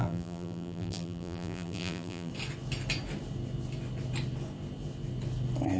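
Scattered light metal clicks and taps as a screwdriver and a steel angle-bracket face plate on a wooden jig are handled, with a soft knock about a quarter of half a second in.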